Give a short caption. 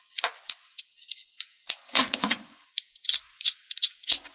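Small magnetic balls clicking sharply as they are snapped one at a time onto a cluster, a long irregular run of separate clicks.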